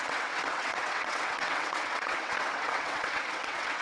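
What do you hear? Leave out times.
A congregation applauding: a dense patter of many hands clapping.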